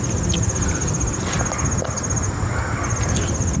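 Cricket trilling steadily in a high, fine pulsed tone, breaking off briefly past the middle. A single sharp click comes about two seconds in.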